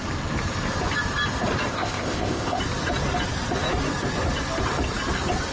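Miniature steam showman's engine under way: a steady hiss of steam with a run of light clicks and ticks, a few a second, from its working motion.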